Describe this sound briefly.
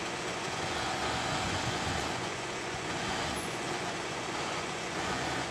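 Volkswagen Amarok's engine running at low revs as the ute creeps slowly nose-down into a steep, deep rut.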